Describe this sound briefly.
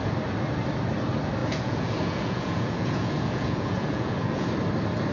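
Fishing boat's engine and deck machinery running, an even drone with no change in level, with a few faint clicks.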